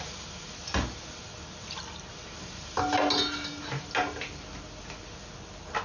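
A few light clinks and knocks of kitchenware, one of them ringing briefly a little after two and a half seconds in, over a faint steady hiss.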